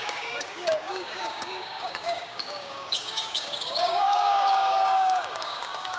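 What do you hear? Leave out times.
Basketballs bouncing on a hardwood-style indoor court with repeated dribbles and sneakers squeaking, amid voices of players and onlookers, all echoing in a large hall.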